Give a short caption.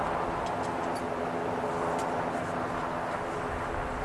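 Steady outdoor drone of running engines with a constant low hum, and indistinct, far-off voices that rise and fall from time to time.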